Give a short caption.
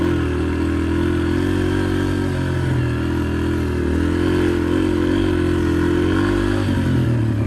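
Off-road motorcycle engine running under way, its revs rising and falling over and over as the throttle is worked.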